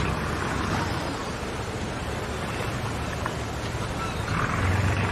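A motor running steadily under a rush of wind and water noise, as heard from a small boat on the sea. The engine hum grows stronger again about four and a half seconds in.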